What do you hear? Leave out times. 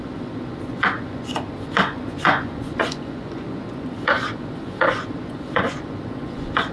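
Chef's knife dicing tomato on a wooden cutting board: about twenty sharp, unevenly spaced knocks of the blade striking the board.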